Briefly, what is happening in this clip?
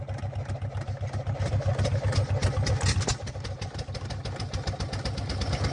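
Antique hit-and-miss gas engine running on its governor.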